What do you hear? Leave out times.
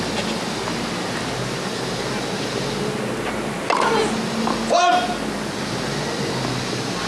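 Tennis rally on a hardcourt.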